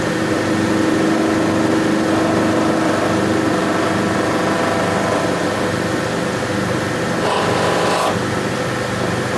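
KERV slow-speed bench grinder running steadily with a cloth buffing wheel, as a black lacquer guitar body is buffed to a gloss against the wheel. A brief scuffing noise in two quick pulses, louder than the motor, comes about seven seconds in.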